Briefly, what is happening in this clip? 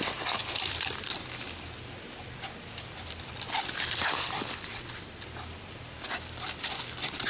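Dry fallen leaves crunching and rustling in irregular crackly bursts as a small dog runs and scrabbles through them.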